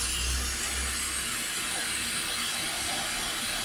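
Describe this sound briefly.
Hot air rework station blowing a steady hiss through its nozzle, heating a small surface-mount chip on a motherboard until its leaded-mixed solder melts so it can be lifted off.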